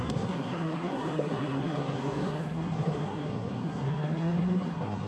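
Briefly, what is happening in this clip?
Toyota Tacoma pickup's engine running at low speed as the truck crawls over a rocky trail, its pitch rising and falling with the throttle.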